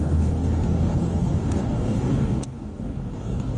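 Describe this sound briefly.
Car engine and road noise heard from inside the cabin while driving: a steady low rumble, with small clicks now and then.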